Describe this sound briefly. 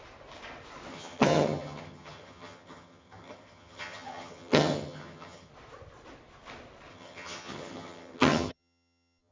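Taekwondo kicks and punches landing on padded sparring gloves and focus mitts.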